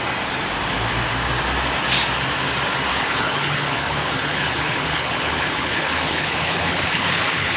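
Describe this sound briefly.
V/Line VLocity diesel multiple unit, two sets coupled, approaching and passing at speed: a rumble of engines and wheels on rail that grows steadily louder.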